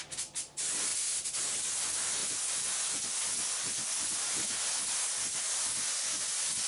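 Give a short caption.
Compressed-air spray gun with a gravity-feed cup spraying filler primer onto a car body panel: a steady hiss of atomising air.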